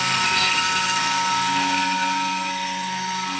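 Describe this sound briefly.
300 W spindle of a DIY CNC router running with a steady whine while its 3 mm flat end mill cuts a 1 mm deep slot in a wooden board.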